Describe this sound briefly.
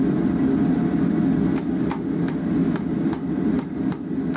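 Hand hammer striking a forged steel hook on an anvil in several short runs of blows, some strikes ringing briefly, over a steady roar that fits a gas forge burner.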